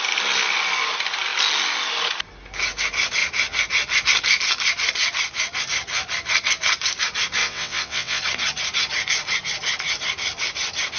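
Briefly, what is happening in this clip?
Angle grinder with an abrasive disc grinding the steel cleaver blade, its whine dipping and gliding in pitch as the disc bites.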